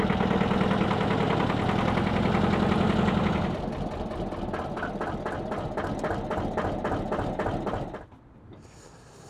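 Porsche-Diesel tractor engine running steadily, dropping to a slower, quieter idle about three and a half seconds in, then cutting off about seven and a half seconds in.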